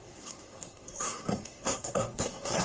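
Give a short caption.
Tape ripped from a cardboard parcel and the box flaps pulled open.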